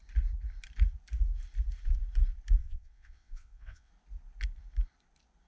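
Footsteps in snow through brushy cover, with branches brushing and twigs snapping. The steps come as uneven low thumps, heaviest in the first three seconds and dying away about five seconds in.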